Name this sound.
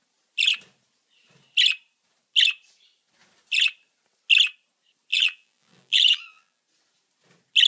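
frog, lion, budgerigar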